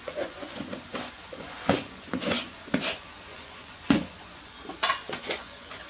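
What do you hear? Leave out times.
A metal spoon clinking and scraping inside a plastic tub, with a run of irregular knocks and clatters from kitchen containers being handled.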